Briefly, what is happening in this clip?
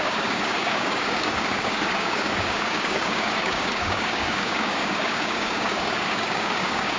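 Small snowmelt creek running over rocks between snow and ice, a steady, even rush of flowing water.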